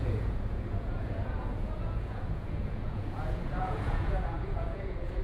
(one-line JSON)
{"title": "Chenggong Rd., Central Dist., Taichung City - Walking in the old market", "date": "2017-03-22 14:33:00", "description": "Walking in the old market", "latitude": "24.15", "longitude": "120.68", "altitude": "98", "timezone": "Asia/Taipei"}